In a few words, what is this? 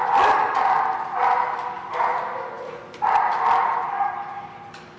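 dog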